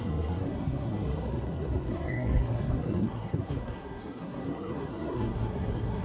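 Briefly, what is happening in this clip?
Steady low outdoor rumble picked up by a phone's microphone.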